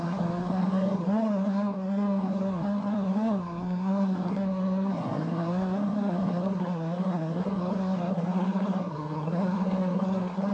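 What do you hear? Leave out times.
FPV racing quadcopter's brushless motors whining steadily, heard through its onboard camera, the pitch wavering up and down with throttle changes.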